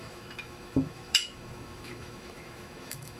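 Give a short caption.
A metal spoon knocking and clinking against a small glass bowl as butter is worked into a thick paste.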